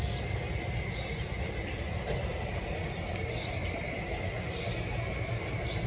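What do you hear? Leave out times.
Steady low idle of a TTC diesel-electric hybrid city bus standing at the curb, with birds chirping.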